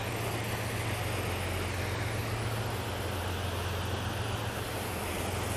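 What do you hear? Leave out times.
River water rushing steadily over a concrete weir, with a heavy low rumble underneath.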